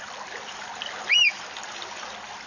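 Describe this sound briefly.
Eurasian oystercatcher calls.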